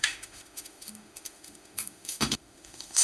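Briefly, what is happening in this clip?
Thin soda-can aluminium being creased, handled and snipped with scissors, a scatter of sharp clicks and crinkles.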